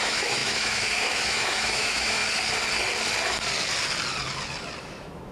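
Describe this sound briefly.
Electric hand whisk (a stick mixer with a wire whisk attachment) running steadily while whipping egg white and sugar into meringue.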